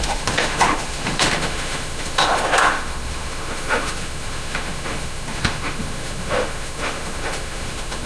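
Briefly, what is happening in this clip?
A golden retriever working as a scent-detection dog, sniffing in short bursts and panting as it searches, with scattered light clicks.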